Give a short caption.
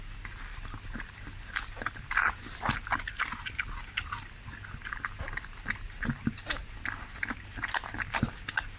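Scottish terrier dam licking and chewing over her newborn puppy: quiet, irregular clicks and smacks of a dog's mouth.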